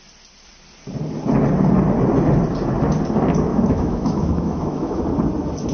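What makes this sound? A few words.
thunderstorm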